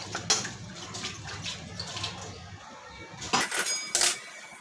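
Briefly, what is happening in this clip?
Washing steel utensils at a steel kitchen sink: tap water running while a steel kadai and other steel pots are rinsed and scrubbed, with several sharp metal clinks and clatters and some squeaks.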